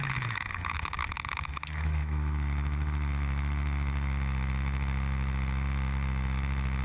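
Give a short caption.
HPI Baja RC buggy's engine heard from on board, revving up and down repeatedly as the throttle is worked.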